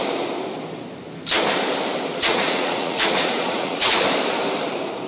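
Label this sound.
gun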